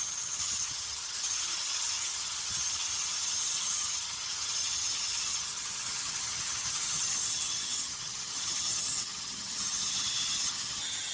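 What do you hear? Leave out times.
Electric angle grinder with an abrasive disc grinding along the teeth of a steel saw blade, a high-pitched grinding hiss in repeated short passes that swell and fall with each stroke.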